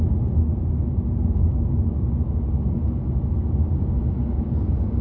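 Road and engine noise of a moving car: a steady low rumble that cuts off abruptly near the end.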